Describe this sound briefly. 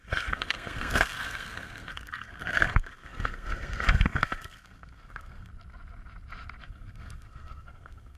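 Wind buffeting the microphone of a GoPro slung under a kite, with rapid rattles and knocks from the loosely fastened camera as it tumbles.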